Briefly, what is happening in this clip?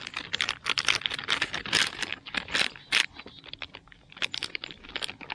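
Fishing tackle being handled, clicking and rattling in quick, irregular clicks.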